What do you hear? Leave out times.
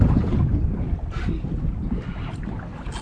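Wind buffeting the microphone and water slapping against the hull of a small boat drifting at sea, an uneven low rumble with a few faint clicks.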